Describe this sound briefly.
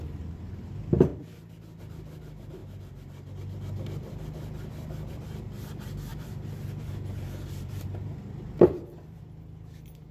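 Wet cloth rubbing over pine boards, wiping away glue squeeze-out, over a steady low hum. A few sharp wooden knocks as the box is handled.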